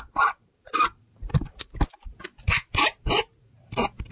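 A flat metal file rasping across the freshly sawn edge of thin plywood in short, uneven strokes, smoothing a cut box-joint tab.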